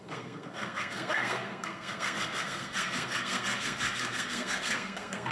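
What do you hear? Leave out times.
Hand file scraping across a small silver block in quick repeated back-and-forth strokes.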